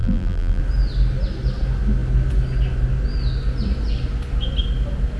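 A bird singing the same short phrase over and over, three or four quick high falling whistles about every two seconds, over a steady low hum of city background noise.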